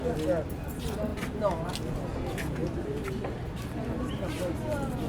Old Town Quebec Lower Street July 24th 2010 1pm
Quebec, QC, Canada, 24 July 2010, 13:00